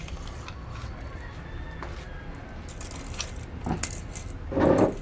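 Light handling sounds: scattered small clicks and rustles, a brief run of sharper ticks about two and a half seconds in, and one louder short rustle about four and a half seconds in.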